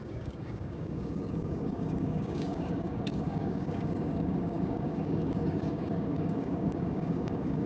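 Steady cabin noise of an Airbus A320-200 in cruise: an even, low rush of airflow and engine hum, growing a little louder about two seconds in. A few faint clicks.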